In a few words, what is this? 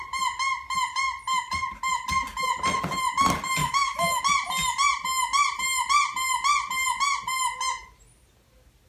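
squeaky toy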